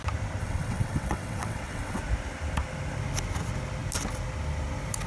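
Small plastic clicks and handling noise as a laptop keyboard's ribbon cable is unlatched and pulled from its connector: about seven scattered clicks, the sharpest about two and a half seconds in, over a low rumble of hands moving the keyboard.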